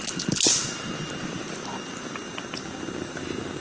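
Craft tools handled on a tabletop: a few light clicks and one sharper knock in the first second as the mini ink blending tool and ink pad are picked up and set down, then quiet room tone with faint ticks as the foam tool is dabbed onto the ink pad.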